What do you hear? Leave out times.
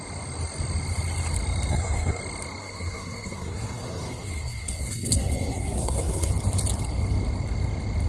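Outdoor ambience with a steady, unbroken high insect trill and a low rumble on the microphone.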